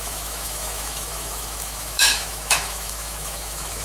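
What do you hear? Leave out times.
Onion-tomato masala sizzling steadily in a non-stick kadai over a gas flame, with three sharp clinks of a utensil against the pan.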